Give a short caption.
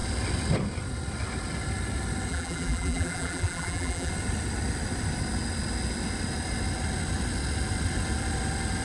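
Steady drone of a skipjack tuna fishing boat under way in heavy seas: the vessel's engine running beneath the rush of water and spray off the bow.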